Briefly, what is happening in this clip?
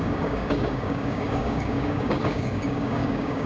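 KiHa 31 diesel railcar running along the line: a steady diesel engine drone mixed with wheel-on-rail rumble and occasional clicks over rail joints.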